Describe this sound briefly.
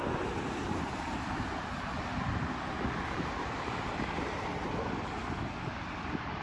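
Steady jet airliner engine noise during a landing, with wind buffeting the microphone.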